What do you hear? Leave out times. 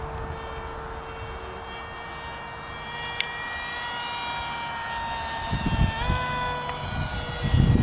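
RC parkjet model of a Boeing ALCM cruise missile flying past.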